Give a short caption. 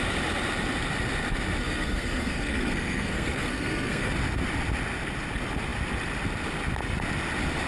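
Steady rush of water streaming along a sailing yacht's hull and churning in its wake, with wind buffeting the microphone. A few sharp knocks sound over it.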